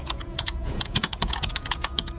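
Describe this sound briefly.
Computer keyboard typing: a rapid, uneven run of keystroke clicks, the typing sound that goes with text being typed out onto a slide.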